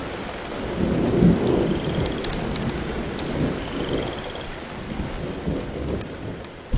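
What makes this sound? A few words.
thunderstorm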